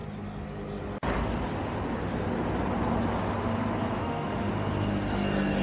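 A motor-vehicle engine running steadily, with road traffic noise. About half a second in there is an abrupt break, after which the running sound comes back louder.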